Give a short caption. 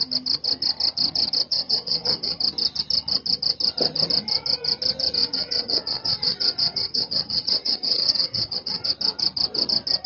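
A cricket chirping in rapid, even pulses on one high pitch.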